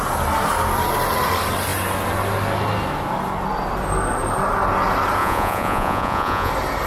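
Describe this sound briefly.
City street traffic: cars and motorcycles driving through an intersection, a continuous wash of engine and tyre noise.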